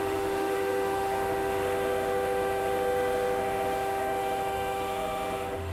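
Diesel locomotive air horn sounding one long chord of several notes, which cuts off about five and a half seconds in, over the rumble of a passing freight train.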